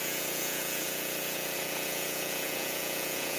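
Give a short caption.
Gasoline-powered Craftsman pressure washer running steadily at full throttle, its small engine and pump drone mixed with the loud hiss of the high-pressure water jet spraying against a steel snow plow.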